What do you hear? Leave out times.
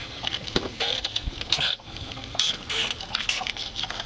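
Irregular clicks, rattles and knocks as the front door of a 2001 Chevrolet Tahoe is opened and handled.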